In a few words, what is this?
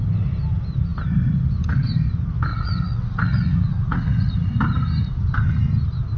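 animal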